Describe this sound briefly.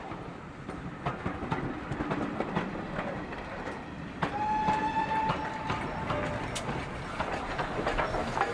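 BR Standard Class 4MT 2-6-4 tank locomotive passing close by.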